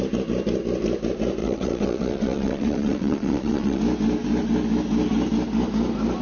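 Kawasaki Ninja ZX-10R's inline four-cylinder engine running steadily at idle just after being started, its note rising slightly in pitch in the second half.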